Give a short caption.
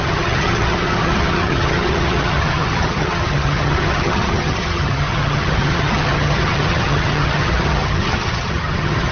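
City bus running at road speed, heard from inside the passenger cabin: a steady engine drone and road noise, with a faint whine that comes and goes.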